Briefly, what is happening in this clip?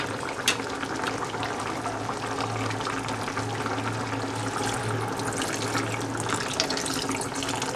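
Potato-and-egg curry bubbling and sizzling steadily in a pan.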